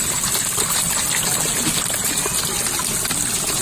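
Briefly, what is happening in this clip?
Steady wet trickling and crackling at a split-bamboo fish trap heaped with small live fish.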